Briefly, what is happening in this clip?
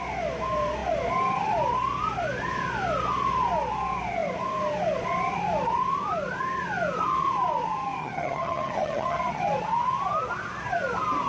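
Ambulance siren sounding continuously.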